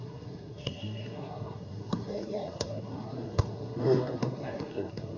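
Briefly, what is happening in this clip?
Volleyball being struck by hand during a rally.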